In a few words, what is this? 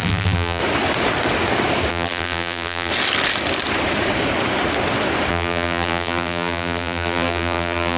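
stream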